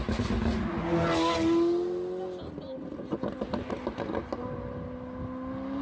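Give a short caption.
A sports car accelerating hard past, its engine note climbing.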